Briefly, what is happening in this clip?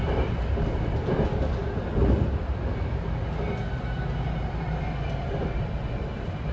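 A BART Legacy Fleet rapid-transit car running on the line, heard from inside the passenger cabin: a steady low rumble of wheels on rail with a faint high whine.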